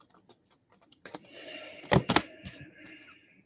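Trading cards being handled and flipped through: a run of light clicks and a soft rustle, with two sharper clicks close together just after the middle.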